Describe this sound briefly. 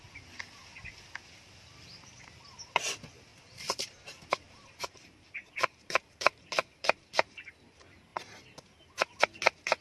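Cleaver chopping a bundle of leafy green stems on a round wooden chopping block.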